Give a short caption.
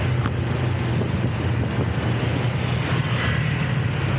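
City street traffic heard from a moving vehicle: a steady low engine drone over a constant wash of road noise.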